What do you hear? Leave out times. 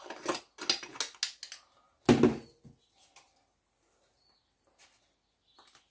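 Teaspoon and spice jar knocking and clinking against a stainless steel mixing bowl and bench while spices are measured out: two sharp knocks, a quick run of clicks and rattles.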